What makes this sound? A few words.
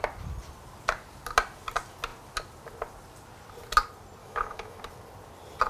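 hand tool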